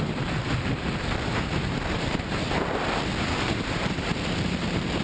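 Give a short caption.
Heavy wind noise on the microphone over a KTM 690 Duke R's single-cylinder engine running steadily while riding at speed.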